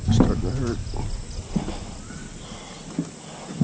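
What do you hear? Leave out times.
Wind buffeting the microphone in irregular low rumbling gusts.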